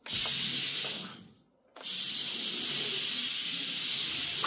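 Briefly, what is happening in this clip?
A WLToys K969 mini RC drift car driven in short throttle bursts.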